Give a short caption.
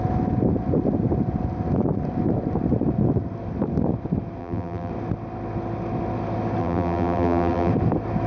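Small boat's engine running steadily at idle, a constant low hum, with irregular clicks and knocks over it.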